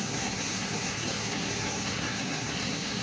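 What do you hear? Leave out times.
Motorcycle engine running steadily at cruising speed, heard from the back seat, with road and wind noise.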